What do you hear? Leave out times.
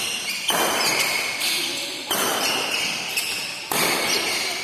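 Badminton rackets striking a shuttlecock in a fast doubles rally: about seven sharp hits at uneven intervals, each ringing out in a large echoing hall.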